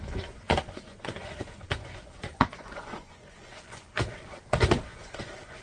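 Wooden spoon beating soft fufu dough in a plastic bowl: irregular dull knocks and thuds as the spoon strikes the bowl and slaps the dough, with short pauses between strokes.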